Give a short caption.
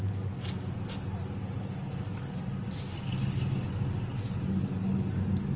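A steady low rumble like a distant motor.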